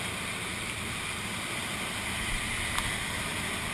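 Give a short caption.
Motorboat running at speed, its wake rushing and churning along the hull, with wind on the microphone.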